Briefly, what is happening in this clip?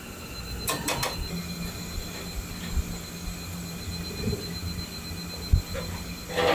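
Commercial kitchen noise.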